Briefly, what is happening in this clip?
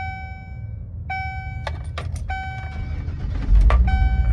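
Keys jangling at the ignition of a 2006 GMC Topkick 4500.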